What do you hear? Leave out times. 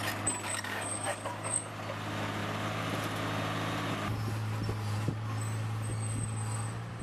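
Caterpillar crawler bulldozer's diesel engine running under load while pushing earth and rock. The engine note shifts in pitch several times as the machine works.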